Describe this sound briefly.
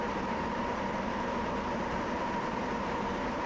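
Rubber-tyred Sapporo Tōhō Line subway train running through the tunnel between stations, heard from inside the car as a steady rumble.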